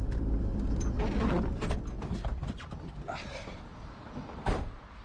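Camper van's low engine and road rumble dying away as it pulls in and stops at the destination, with a few clicks and knocks, then a single loud thump near the end.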